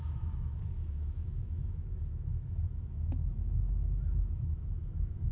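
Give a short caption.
Steady low rumble of a car driving slowly, heard from inside the cabin: tyre and road noise with the engine underneath.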